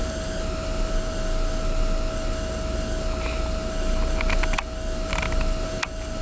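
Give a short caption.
Steady low rumble and hum of room background noise.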